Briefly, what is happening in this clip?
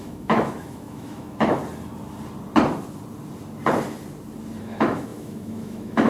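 Feet in trainers landing on a rubber gym floor during squat jumps.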